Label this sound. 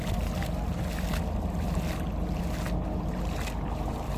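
water splash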